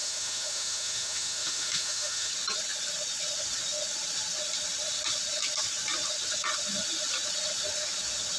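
Steady rain hissing, with a few short pops scattered through it.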